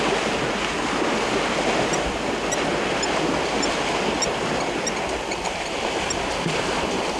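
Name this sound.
elephants splashing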